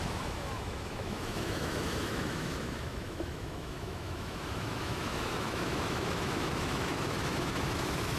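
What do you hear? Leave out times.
Underwater water noise.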